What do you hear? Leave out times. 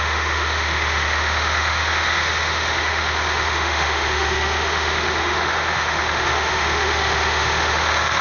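David Brown 1490 tractor's four-cylinder diesel engine idling steadily, with no change in speed.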